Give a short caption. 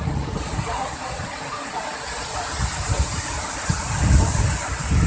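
Waterfall cascading over rocks.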